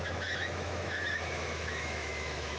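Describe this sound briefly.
Shantui SD16E crawler bulldozer's diesel engine running with a steady low drone, with short high squeaks and squeals coming and going from the steel tracks as the machine crawls over loose gravel.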